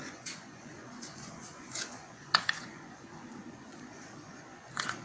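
A few faint clicks and scrapes of a metal spoon against a small glass bowl as cake batter is scooped out and dropped into a tin, with a cluster of clicks near the end.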